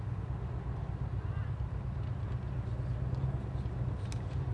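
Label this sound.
rumble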